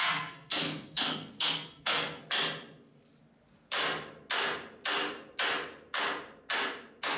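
Hand hammer striking a stuck steel bracket on the frame of a 1953 Chevrolet 3100 truck, about two sharp metallic blows a second: a run of six, a pause of about a second, then ten more. The blows are knocking the bracket free where it is bolted together with the frame crossmember and snagged by a slight misalignment.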